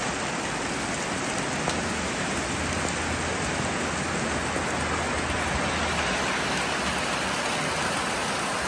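Heavy rain falling steadily on corrugated metal roofs, an even, dense hiss.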